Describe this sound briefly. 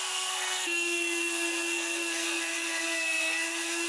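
Dremel rotary tool spinning an abrasive wheel against the metal of antique hair tongs, a steady high whine.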